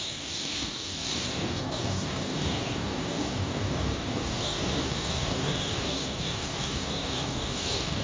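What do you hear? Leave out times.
Compressed-air paint spray gun hissing as it sprays paint.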